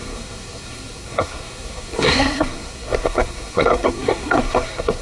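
Screwdriver working the terminal screws on an electric water heater's heating element. A single click comes about a second in, then a run of small clicks and short scrapes.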